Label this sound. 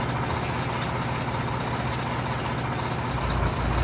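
truck engine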